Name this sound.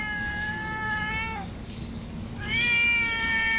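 cat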